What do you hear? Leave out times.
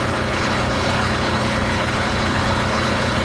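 Diesel engine-driven air compressor running steadily at constant speed.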